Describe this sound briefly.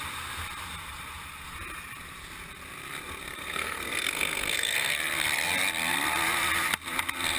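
Motocross bike engine revving up and falling back again and again as it accelerates and shifts through the gears.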